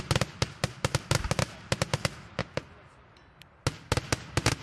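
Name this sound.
fireworks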